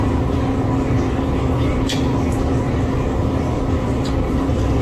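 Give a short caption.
Soft eating sounds as a fried chicken wing is picked apart by hand and chewed, with a few sharp clicks, over a steady low hum.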